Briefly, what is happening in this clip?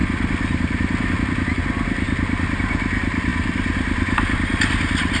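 Motorcycle engine running steadily at low revs close to the microphone, a fast even pulsing throughout.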